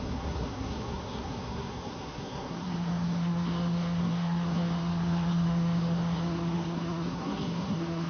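A low, steady engine-like hum sets in about three seconds in and holds at one pitch until near the end, over outdoor background noise with a few faint, short, high chirps.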